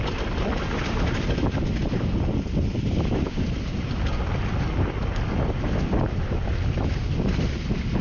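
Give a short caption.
Wind buffeting the camera microphone on a mountain-bike downhill run, over the rumble of tyres rolling on a dirt and leaf trail, with frequent rattles and knocks from the bike over bumps.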